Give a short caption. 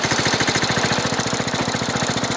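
Craftsman garden tractor's engine running steadily at a constant speed as the tractor drives, heard close up from the hood, with a fast even firing pulse.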